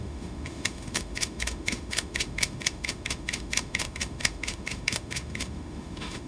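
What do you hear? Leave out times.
Parts of a Shimano Calcutta Conquest 400 baitcasting reel being handled during reassembly.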